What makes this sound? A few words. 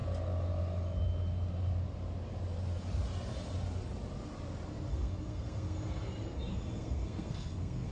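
rumble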